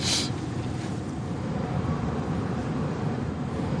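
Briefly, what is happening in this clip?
Steady low rumble of a moving car heard from inside the cabin: engine and road noise.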